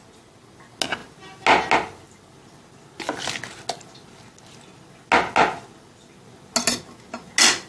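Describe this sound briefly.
A metal spoon clinking and knocking against a bowl while stirring chopped, marinated liver, in irregular single knocks with a few louder ones.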